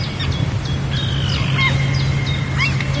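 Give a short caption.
Distant bird calls: short honk-like notes repeated in several groups, over a faint steady low hum.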